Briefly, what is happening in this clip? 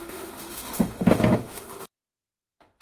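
The lid of a Cuckoo IH electric rice cooker being handled. A stretch of rustling noise ends in a heavy clunk.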